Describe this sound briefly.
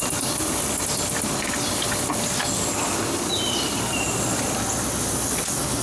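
Steady, high-pitched chorus of insects trilling in a rapid pulse.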